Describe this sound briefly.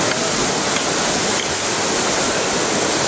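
Water gushing at full pressure from a knocked-over fire hydrant, shooting high into the air: a loud, steady rush of spray and falling water.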